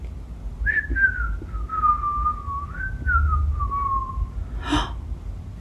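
A person whistling one slow, wavering note that slides downward over about four seconds, with a brief rise in the middle. A short breathy rush follows near the end.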